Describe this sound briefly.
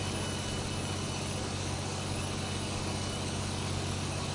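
John Deere 8.1L inline six-cylinder marine diesel running steadily at full throttle under dyno load. Its speed is slowly pulled down from about 2300 to about 1900 rpm as the load rises toward peak torque.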